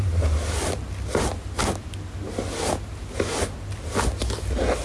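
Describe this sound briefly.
Hairbrush bristles brushed over the microphone: close scratching and crackling with many small irregular clicks and a low handling rumble.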